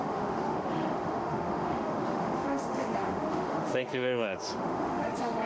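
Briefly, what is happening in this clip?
Steady rushing cabin noise of a Boeing 777-300ER in cruise.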